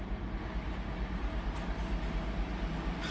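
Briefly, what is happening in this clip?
Class 56 diesel locomotive running light engine, its Ruston-Paxman V16 diesel engine running steadily as it approaches.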